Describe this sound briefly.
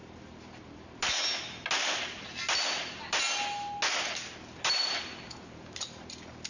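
Rapid semi-automatic pistol fire in two strings.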